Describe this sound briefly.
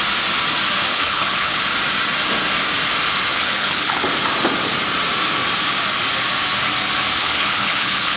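Steady hissing din of sawmill machinery running, with no distinct strokes or rhythm.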